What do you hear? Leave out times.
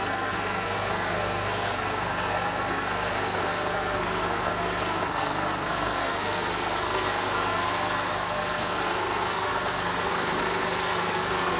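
Steady drone of a running food-packing line: the motor-driven inclined cleated belt conveyor feeding frozen chicken legs, with a constant low hum under an even mechanical noise.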